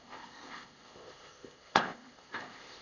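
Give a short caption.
Irregular knocks and clatters of objects being handled.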